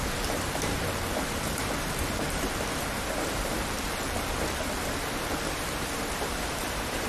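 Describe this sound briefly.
Steady rain falling.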